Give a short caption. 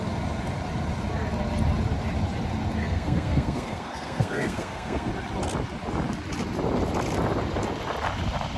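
Parked motor coach's diesel engine idling, a steady low rumble.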